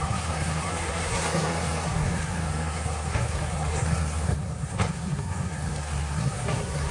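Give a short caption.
The heavy diesel engine of earthmoving equipment is running steadily with a low, even drone. Its note shifts a few times as the load changes.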